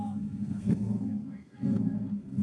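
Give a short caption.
Ford F-150 pickup doing a burnout.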